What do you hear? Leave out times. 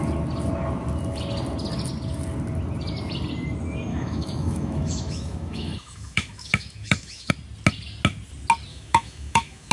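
A wooden club striking the tops of bamboo stakes, driving them into the ground.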